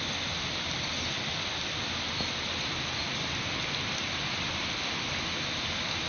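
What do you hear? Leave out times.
Heavy rain falling steadily onto flooded, waterlogged ground: an even, unbroken hiss of drops striking standing water.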